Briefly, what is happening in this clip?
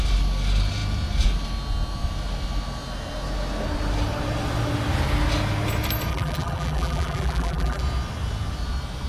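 Diesel engines of mini excavators running steadily while they work, with a few short knocks.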